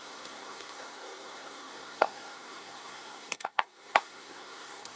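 Outboard powerhead mounting bolts being worked out by hand, with a few sharp metallic clicks as the tool and bolts are handled. There is a loud click a little past two seconds in, a quick cluster of clicks around three and a half seconds, and another loud click just after four seconds, over a steady background hum.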